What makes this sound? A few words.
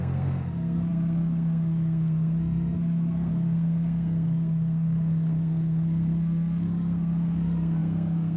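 car engine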